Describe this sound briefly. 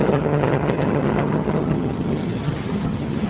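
Steady downpour of rain with thunder rumbling through it, an even wash of noise with no single sharp crack.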